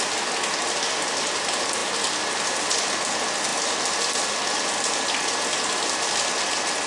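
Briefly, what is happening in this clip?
Steady rain falling on the station's platform canopy and track, a continuous hiss flecked with many small drip ticks, with a faint steady tone underneath.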